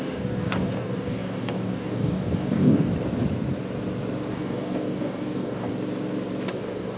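A boat motor running at a steady speed, with a gust of wind buffeting the microphone about two and a half seconds in.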